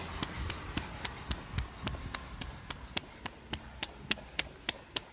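Hurried footsteps in flip-flops slapping on a wet concrete footpath: an even run of sharp slaps, about four a second.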